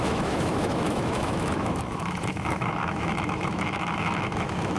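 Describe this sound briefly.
Wind rushing over the microphone and tyre noise from a bicycle rolling along a tarmac lane.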